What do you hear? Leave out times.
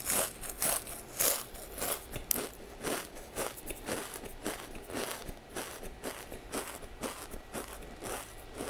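Close-miked chewing and crunching of crisp snack food.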